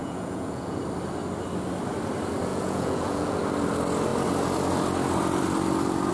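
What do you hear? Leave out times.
Heavy container truck's diesel engine labouring as the truck crawls up a steep grade, mixed with passing traffic.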